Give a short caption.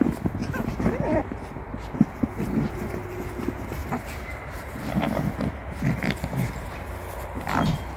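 Two silver foxes, a kit and an adult, play-fighting.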